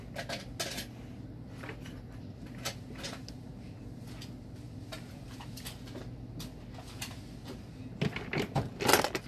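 Scattered light clicks and knocks over a steady low hum, with a cluster of louder knocks just before the end.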